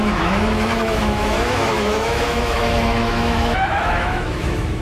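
Rally car engine held at high revs, its pitch wavering up and down, with tyres squealing as the car slides in a drift. Nearly four seconds in the sound changes and begins to fade.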